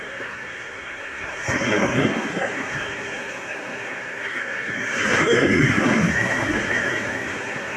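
Sea waves breaking and washing up a pebble beach, surging twice, about two seconds in and louder around five to six seconds in, with another surge starting near the end.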